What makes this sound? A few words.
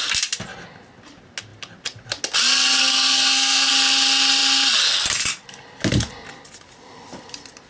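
electric screwdriver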